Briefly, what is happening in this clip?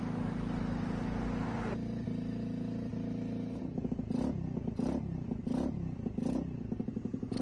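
A dirt bike's small single-cylinder four-stroke engine runs steadily.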